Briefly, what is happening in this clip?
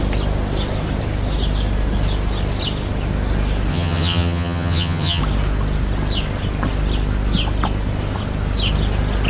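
Small birds chirping in quick, irregular short calls, faint and high-pitched, over a low steady hum.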